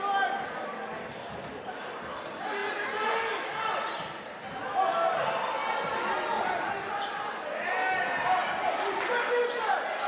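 Basketball being dribbled on a hardwood gym floor, the bounces echoing in a large gym over many overlapping voices of players and spectators.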